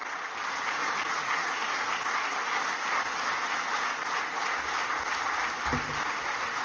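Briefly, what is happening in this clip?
Audience applauding.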